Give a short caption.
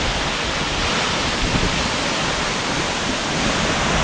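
Waterfall rushing down over a rocky cascade, a steady roar of falling water.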